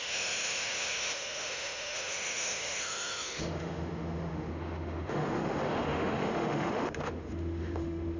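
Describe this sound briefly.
Power tools carving and sanding wood, heard as a run of short clips.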